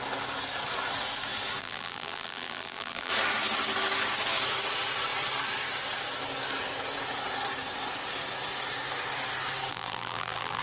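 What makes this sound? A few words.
model train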